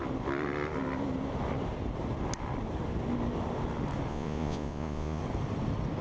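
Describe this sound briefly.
KTM EXC-F 250 four-stroke single-cylinder enduro bike heard from on board, accelerating hard off a race start and riding at full throttle. The engine note climbs and drops back again and again as the rider revs through the gears.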